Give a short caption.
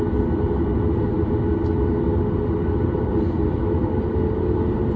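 Jet airliner's cabin noise on the ground: a steady, even rumble from the engines at idle with a few steady hums above it.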